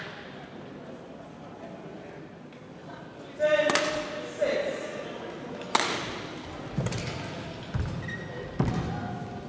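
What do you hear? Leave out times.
Badminton rally in an indoor hall.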